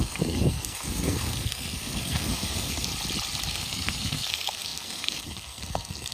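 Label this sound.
frying pan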